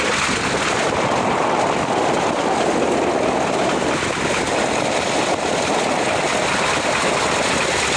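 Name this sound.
aircraft engine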